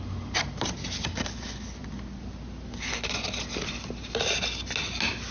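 A paper obi strip and a plastic CD jewel case being handled on a wooden table: a few light clicks and taps, then a short rustle with more clicks near the end.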